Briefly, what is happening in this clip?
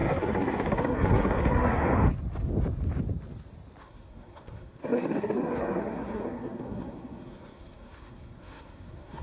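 Machine-gun fire in two long bursts.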